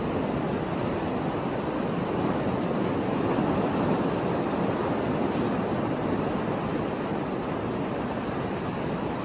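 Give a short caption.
Heavy surf of a stormy sea breaking on a rocky shore: a steady rush of churning water that swells slightly in loudness now and then.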